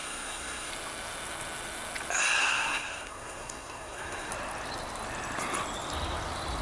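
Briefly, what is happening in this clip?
A person breathing close to the microphone.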